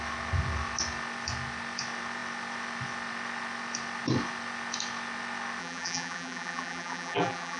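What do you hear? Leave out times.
Computer mouse clicking: faint, short, sharp clicks at irregular intervals, some in quick pairs, over a faint steady electrical hum.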